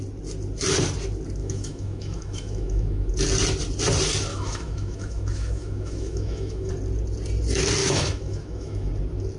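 A chef's knife slicing through a red onion on a plastic cutting board: about four separate slow cuts, the longest near the end, each a short cutting noise.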